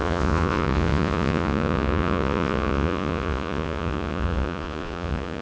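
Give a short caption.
Small surf breaking and washing up a sandy beach, the wash swelling and ebbing.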